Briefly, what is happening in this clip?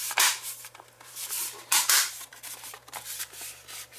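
Plastic housing of a Wi-Fi booster being handled and pressed together.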